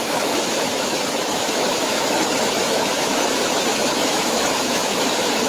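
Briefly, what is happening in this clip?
Steady rush of stream water flowing fast over rocks.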